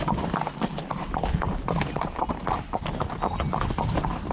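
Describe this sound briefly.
Horse hooves clip-clopping on a wet tarmac lane, a steady run of hoof strikes.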